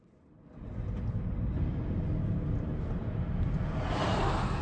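Road and engine noise inside a moving car's cabin: a steady low rumble that comes in about a second in. About four seconds in, a louder rushing swell from a camouflaged Chevrolet pickup passing close alongside.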